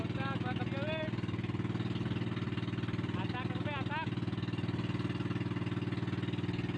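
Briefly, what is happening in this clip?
Engine of a motorized bamboo-outrigger boat running steadily.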